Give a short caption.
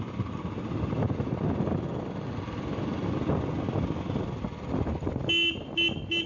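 Motorcycle riding along with steady engine and wind noise. Its horn is tapped in quick strings of short toots, five separate times.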